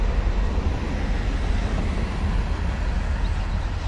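Long freight train of covered hopper cars rolling past at a distance: a steady rumble with a heavy low end.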